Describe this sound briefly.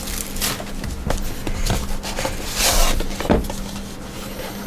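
Cardboard box packaging being handled.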